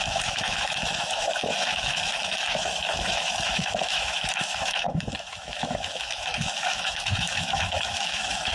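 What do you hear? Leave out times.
Underwater reef ambience heard through a camera housing: a steady wash of water noise dotted with fine crackling clicks.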